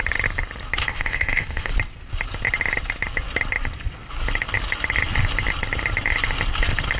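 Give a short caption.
GT Force X Expert mountain bike rolling fast down a dirt singletrack: tyre rumble and chassis rattle over the rough trail, with a fast, continuous ticking from the rear hub freewheeling as it coasts.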